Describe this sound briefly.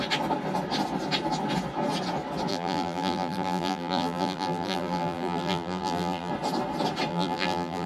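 Steady rain falling on a wooden deck, a constant hiss with many separate sharp drop ticks on the boards.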